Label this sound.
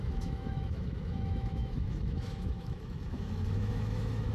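pickup truck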